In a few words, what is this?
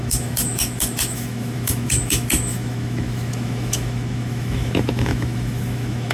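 metal tool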